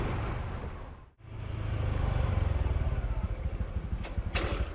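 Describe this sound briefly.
Honda Super Cub C125's single-cylinder engine and exhaust while riding.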